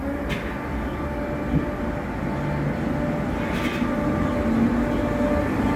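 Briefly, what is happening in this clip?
Class 313 electric multiple unit pulling away from the platform.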